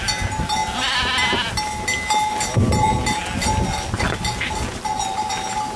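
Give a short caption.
A flock of sheep.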